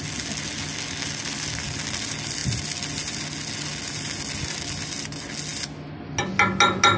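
Stick-welding arc on a steel anchor chain link, a steady frying crackle that cuts off abruptly about six seconds in as the arc is broken. A few sharp metallic clinks follow near the end.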